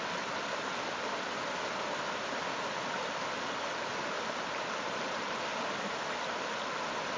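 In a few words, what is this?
river rapids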